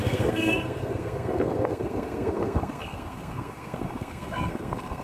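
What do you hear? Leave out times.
A motor vehicle engine running steadily, with a low throb, amid busy street traffic.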